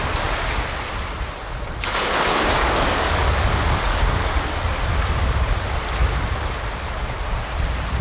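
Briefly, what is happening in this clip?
Small waves breaking in the shallows and washing up a sandy beach.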